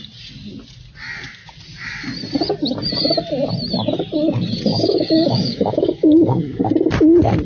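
Domestic pigeons cooing: a low, wavering coo repeated over and over, starting about two seconds in, with thin high chirping above it. A single knock near the seven-second mark.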